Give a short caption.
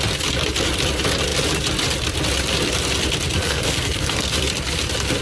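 Heavy rain and hail pelting the car's roof and windscreen, a dense, steady hammering of many small impacts heard from inside the cabin, with the engine and tyres running as a low rumble beneath.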